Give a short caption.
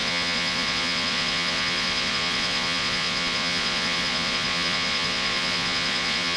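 xTool S1 20 W diode laser engraver running during an engrave on its rotary, giving a steady whir with several constant tones.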